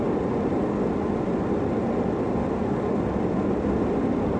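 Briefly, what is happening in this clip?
Steady rushing noise, even and unchanging, with most of its weight low to middle in pitch.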